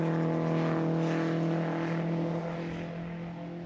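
Riley TT Sprite pre-war racing car's four-cylinder engine running at high speed on a steady note, fading gradually as the car draws away.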